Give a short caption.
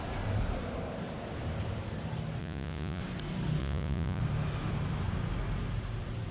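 Outdoor background of road traffic.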